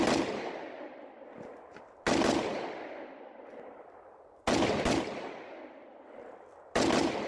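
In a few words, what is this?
rifle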